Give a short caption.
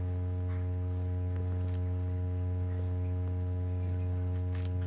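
A steady low electrical hum runs throughout. Over it come a few faint, scattered clicks and rustles as small plastic butterfly hair clips are handled and snapped into hair.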